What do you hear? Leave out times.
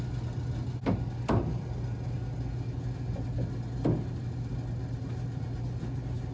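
A butcher's heavy knife chopping through bone-in chicken leg quarters on a cutting board, about a dozen sharp, irregular chops, over a steady low hum.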